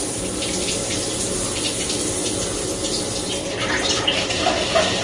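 Water spraying steadily from a Clear Rear bidet seat's feminine-wash ('woman cleaning') nozzle, splashing onto a hand held over the toilet bowl.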